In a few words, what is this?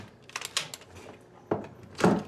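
power drill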